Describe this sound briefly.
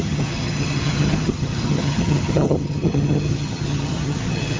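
Union Pacific double-stack intermodal freight train rolling past steadily, a continuous rumble of wheels on rail with a clickety-clack over the joints and thin, high wheel squeal.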